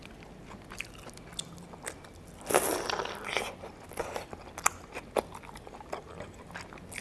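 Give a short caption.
Close-miked eating of crisp, fried birria tacos.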